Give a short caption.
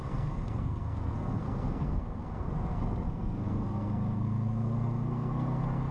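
Car engine heard from inside the cabin, working hard under throttle at high revs.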